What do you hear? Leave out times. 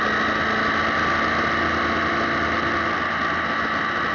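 Motorcycle engine running under way.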